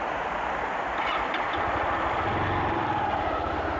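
A motorcycle engine running at low revs under a steady hiss; the engine hum swells for a moment past the middle.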